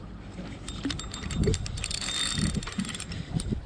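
Fishing reel being cranked to bring in a hooked fish, its gears giving a fast ticking, with wind buffeting the microphone.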